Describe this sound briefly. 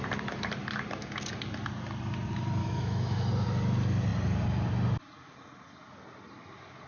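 Police motorcycles running at low speed with a steady engine hum during a stunt demonstration.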